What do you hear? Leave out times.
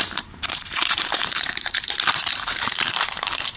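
Foil wrapper of a trading-card pack being torn open and crinkled by hand.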